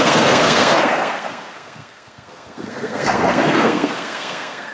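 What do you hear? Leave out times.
Small waves breaking and washing up a pebbly beach: the surf swells, dies away almost to quiet.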